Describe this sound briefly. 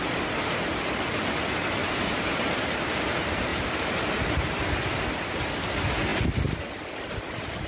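Heavy typhoon rain and strong wind making a loud, steady rushing noise.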